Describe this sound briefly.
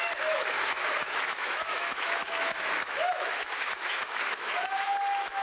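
Audience applause: many hands clapping steadily.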